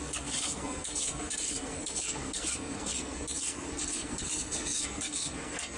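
Poha being stirred and turned in a steel tray, a quick run of short scraping strokes about three a second over a steady low hum.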